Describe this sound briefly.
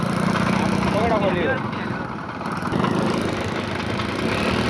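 Small motorcycle engine running a homemade propeller rig, with the propeller churning and splashing the water.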